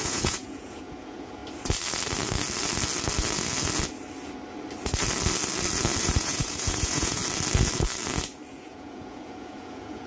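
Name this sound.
arc welder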